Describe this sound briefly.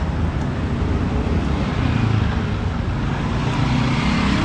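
City street traffic: a steady stream of motor vehicles running past, with a few louder swells as vehicles pass close by.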